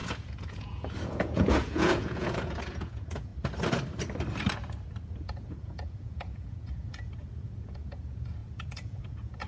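Handling clicks and knocks as a ToolKitRC M4Q four-port charger is picked up and its balance-port pins are poked with a small pointed metal tool. One loud knock comes about one and a half seconds in, then lighter scattered ticks over a low steady hum. The probing is aimed at a faulty balance port whose pins get pushed into the housing.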